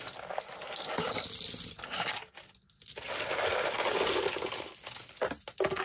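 A pile of metal costume jewelry (bracelets, chains and beaded pieces) clinking and jangling as it is set down and shifted on a tabletop, with a short pause about two and a half seconds in and a sharp click near the end.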